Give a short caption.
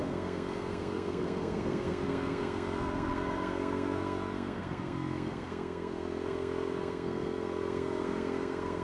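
Husqvarna SMR 510 supermoto's single-cylinder engine heard on board at riding speed.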